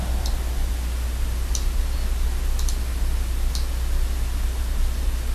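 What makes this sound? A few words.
computer mouse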